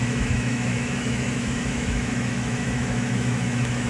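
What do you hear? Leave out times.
Steady low mechanical hum, like a running appliance or fan, unchanging throughout.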